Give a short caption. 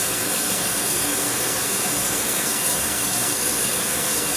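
Shower running: a steady, unbroken hiss of falling water spray.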